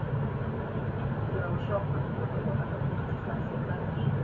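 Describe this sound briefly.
A Solaris Urbino 8.9 city bus driving, heard from inside the cabin: a steady low running drone that swells and eases a little, over road noise with small scattered rattles and ticks.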